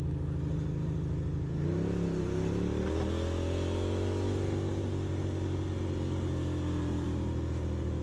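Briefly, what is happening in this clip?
2006 Ducati Monster 620's air-cooled L-twin engine running under way, heard from the rider's seat, its revs rising and falling a few times as the throttle is worked and gears change.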